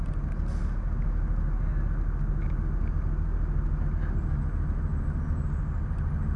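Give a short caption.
The Cummins ISC inline-six diesel of a 2002 Blue Bird CS transit bus running steadily as the bus drives, heard from inside the cabin as a low drone.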